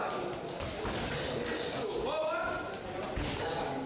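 Voices of spectators calling out over one another around a boxing ring, with two dull thuds, one about a second in and a stronger one near the end.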